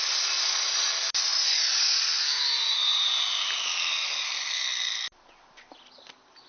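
A 4-inch handheld angle grinder cuts into stucco, making a loud grinding hiss over a high whine. The whine drops in pitch midway, and the sound cuts off abruptly about five seconds in. A few faint knocks follow.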